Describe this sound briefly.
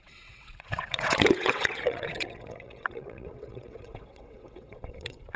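Water sloshing and gurgling around a swimmer's camera in the sea, with three louder bursts of rushing water.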